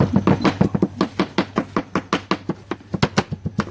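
A kitchen knife chopping rapidly on a cutting board: quick, even knocks about six a second, lighter for a moment about three seconds in.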